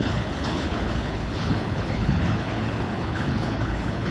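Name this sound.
freight train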